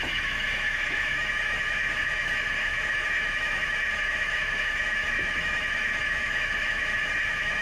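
Sound decoder in an HO-scale Athearn GP-38 model locomotive playing a steady diesel engine idle through a small test speaker, thin and lacking bass. Near the end a louder sound cuts in for about a second.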